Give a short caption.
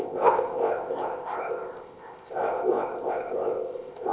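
Dogs barking in a shelter kennel in irregular runs of short barks.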